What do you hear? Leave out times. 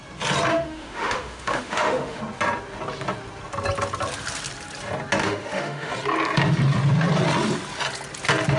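Water pouring and splashing into a large cooking pot in uneven gushes, with repeated sloshing splashes.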